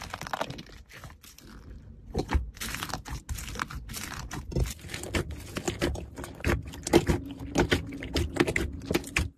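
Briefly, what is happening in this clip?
Hands squeezing, pressing and kneading slime, giving rapid sticky clicks and crackles.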